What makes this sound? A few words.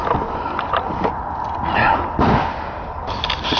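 airsoft gun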